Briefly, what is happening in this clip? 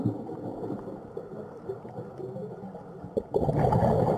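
Muffled underwater ambience picked up by a camera under water.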